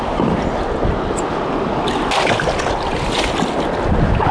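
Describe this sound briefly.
Water splashing around a paddleboard on a river.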